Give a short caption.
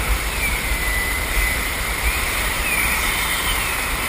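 Radio-controlled model airplane's motor whining faintly overhead.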